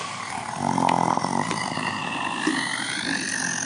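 A child's voice making monster noises for a toy alien: a short low growl about a second in, then a long high wavering screech.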